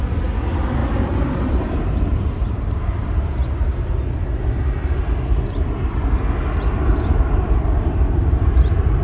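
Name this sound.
jet airliner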